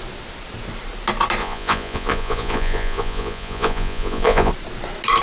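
Light, scattered clicks and ticks of a small screw being worked in by hand through the plastic top disc into the auger's hex shaft, with a few sharper taps as the parts are handled.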